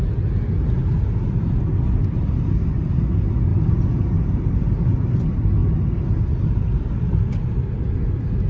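Steady low rumble of a car driving along a road: road and engine noise with no change through the stretch.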